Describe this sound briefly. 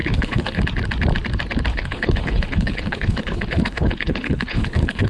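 Walking noise picked up by a handheld 360 camera: wind rumbling unevenly on the microphone, over a rapid patter of small clicks and footsteps on a paved path.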